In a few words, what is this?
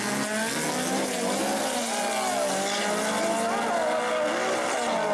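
drag car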